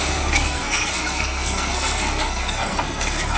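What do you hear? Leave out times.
Bedford truck engine running as the truck crawls over a rough dirt track.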